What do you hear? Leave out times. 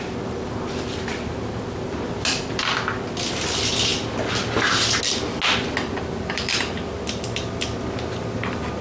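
Socket ratchet wrench clicking in short runs as bolts on a motorcycle engine are turned, with scattered single metallic clicks and clinks of tools.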